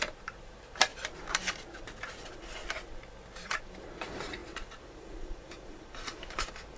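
Irregular light clicks and knocks of hard plastic model-kit parts as a bulkhead is pressed into a fuselage half by hand, with the hand bumping against the camera.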